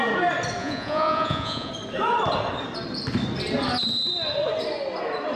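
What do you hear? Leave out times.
Sneakers squeaking on a hardwood gym floor, a basketball bouncing and players calling out.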